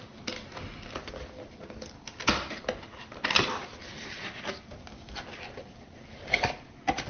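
A cardboard CPU-cooler retail box being opened by hand. The lid tab is pulled and the printed outer sleeve is slid off the inner box, giving irregular scrapes, rustles and taps of cardboard. The loudest come about a third of the way in and again near the end.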